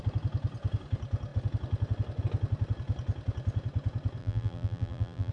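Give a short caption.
Honda Foreman Rubicon 500 four-wheeler's single-cylinder four-stroke engine idling with a steady, rapid low putter.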